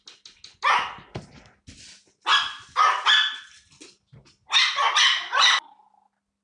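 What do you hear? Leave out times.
Small dogs barking excitedly in play: a few faint clicks first.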